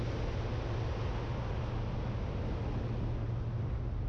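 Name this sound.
light aircraft engine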